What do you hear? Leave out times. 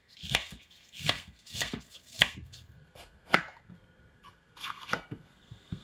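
Kitchen knife chopping vegetables on a wooden cutting board.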